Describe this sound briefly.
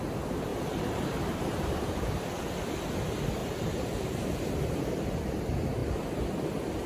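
Gentle ocean surf breaking and washing up a sandy beach: a continuous low rush.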